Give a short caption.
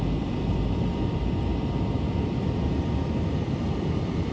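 Steady noise of a passenger jet's engines and airflow heard from inside the cabin, a low, even rumble with a faint engine whine.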